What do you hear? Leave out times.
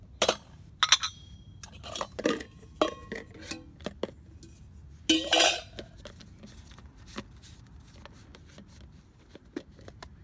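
Camping cook kit being handled.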